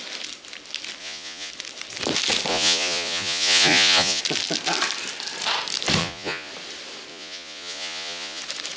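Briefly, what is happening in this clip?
Dry straw fringe of a toy centipede crackling and rustling as a cat grabs, bites and kicks at it on a bedsheet.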